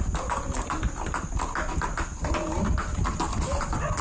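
Hooves of two walking horses clip-clopping on a concrete road: faint, uneven clicks, several a second.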